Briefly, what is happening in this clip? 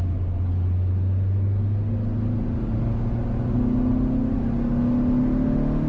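Renault Clio 182's 2.0-litre four-cylinder engine heard from inside the cabin while driven hard, its note rising in pitch under acceleration and dropping back several times, over steady tyre and road rumble.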